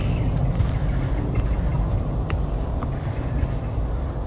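Woodland ambience: a few faint, short bird chirps over a steady low rumble, with occasional light ticks.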